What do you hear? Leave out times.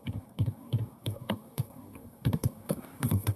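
Stylus on a drawing tablet, tapping and clicking irregularly as words are handwritten.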